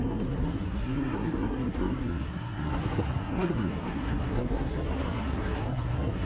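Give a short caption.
Ford F-250's 6.0 Powerstroke V8 diesel engine working as the truck plows snow.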